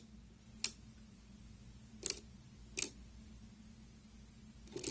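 Soroban abacus beads flicked by a finger, clicking against the frame and beam: single sharp clicks at uneven intervals, a quick double click in the middle and a fast run of clicks near the end.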